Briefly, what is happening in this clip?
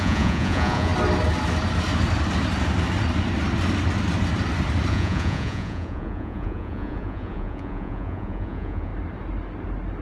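Freight train of empty bulkhead flatcars rolling past on curved track: a steady loud rumble and clatter of wheels and cars.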